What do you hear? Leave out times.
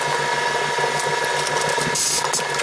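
Pneumatic rivet squeezer setting rivets in the aluminium rudder spar.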